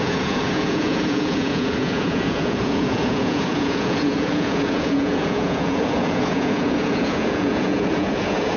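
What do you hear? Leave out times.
Long train of PKP Intercity passenger coaches passing close by, a loud, steady rolling noise of steel wheels on the rails with a low hum underneath.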